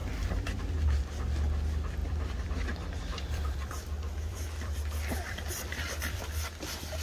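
Two-week-old golden retriever puppies nursing and shuffling against their mother on a quilted pad: soft scratchy rustling and small clicks, with the mother dog panting, over a low steady hum.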